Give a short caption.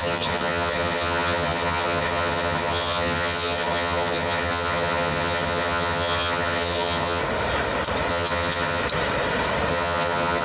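Eating grilled fish: scattered sharp clicks of chewing and lip smacks.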